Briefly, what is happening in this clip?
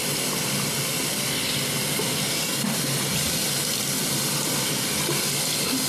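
Bathroom sink tap running steadily while someone washes, splashing water from cupped hands onto the face and mouth.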